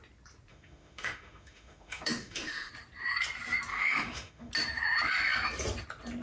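Metal spoons clinking and scraping against bowls during a meal: a few separate clicks, then two longer stretches of scooping and stirring, with a sharp clink near the end. Eating sounds are mixed in.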